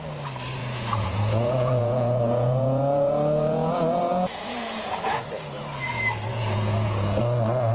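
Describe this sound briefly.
Rally car engines revving hard through a tight corner, the pitch climbing through the gears and dropping off on the brakes, over and over.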